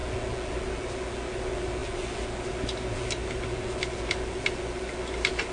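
Small scattered clicks of a screwdriver turning a little screw in a record player's plastic tone arm, with one sharper click near the end. The screw is turning without drawing the mount tight. A steady low hum runs underneath.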